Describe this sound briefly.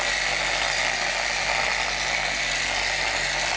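Electric polisher with a foam pad running steadily with a constant whine, buffing the fresh clear coat on a painted motorcycle fender.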